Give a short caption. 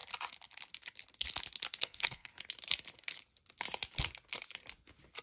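Wrapper of a Topps Holiday baseball card pack crinkling and tearing as it is opened by hand, in long stretches of crackling broken by a couple of short pauses.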